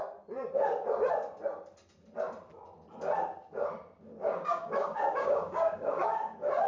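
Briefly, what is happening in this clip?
Dogs barking in quick succession.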